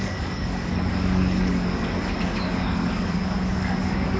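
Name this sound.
vehicle engine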